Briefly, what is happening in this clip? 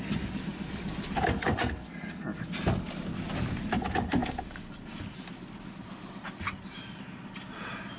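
Outboard motor running steadily at low speed, a constant low hum.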